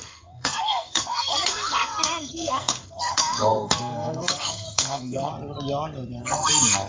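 Cleaver chopping into the top of a peeled fresh coconut, about a dozen sharp strokes roughly twice a second, cutting off the top as a lid.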